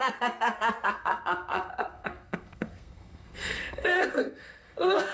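A person laughing: a run of quick, short snickering laughs, about six a second, for roughly three seconds. Two louder bursts of laughter follow near the end.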